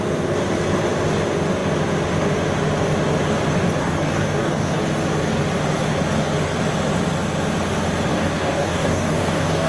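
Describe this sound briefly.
Steady engine drone and road noise of a passenger truck on the move, heard from its open back, with a constant low hum and no changes in pace.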